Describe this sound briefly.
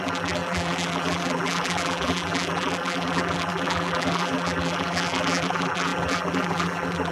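Model trains running on a layout's track: a steady rushing hiss of wheels and motors, with a fast, light clicking of wheels over the rails that comes and goes.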